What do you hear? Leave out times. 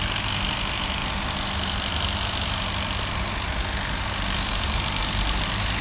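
City street traffic: a continuous low rumble of vehicle engines and tyres, rising and falling as vehicles pass.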